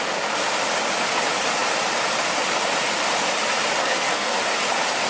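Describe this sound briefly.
Natural stream running.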